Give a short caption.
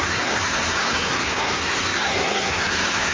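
An engine running steadily at an even pitch, with faint voices over it.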